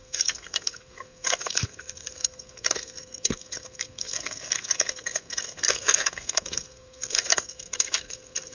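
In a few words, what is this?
wire handling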